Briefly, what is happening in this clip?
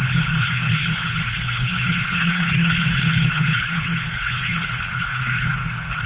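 Steady rush of airflow over the camera microphone of a tandem paraglider in flight, a loud even noise that rises and falls slightly.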